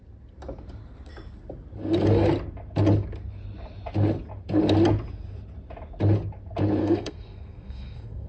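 Electric sewing machine stitching felt in about six short runs, each half a second or less, starting and stopping between about one and a half and seven seconds in.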